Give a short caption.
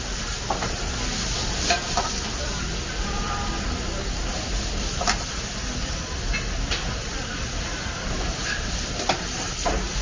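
Pasta and meat sizzling in woks over high-flame gas wok burners, with the burners' steady low roar underneath.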